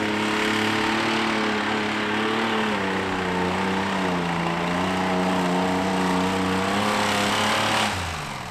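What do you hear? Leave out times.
Off-road hill-climb vehicle's engine held at high, steady revs under load.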